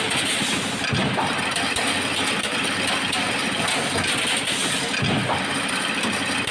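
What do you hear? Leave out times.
Chain link mesh making machine running, with a dense, steady clatter of many small metallic knocks over the drive's noise.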